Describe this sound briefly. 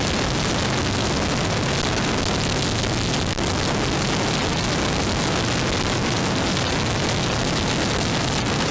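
Loud, steady wind rush on the microphone mixed with the running drone of a Yamaha R3's parallel-twin engine, riding at freeway speed.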